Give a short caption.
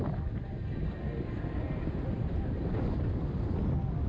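Wind buffeting the microphone of a camera moving along a city street with a bicycle, with a low road rumble underneath.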